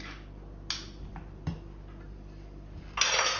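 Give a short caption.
A spoon clicking and tapping against a jar and bowl in a quick series of light taps as mustard is spooned out.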